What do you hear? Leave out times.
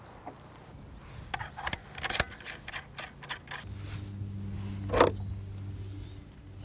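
Light clicks and rattles of shotgun choke tubes and their plastic cases being handled, and a choke tube being screwed into the shotgun's muzzle.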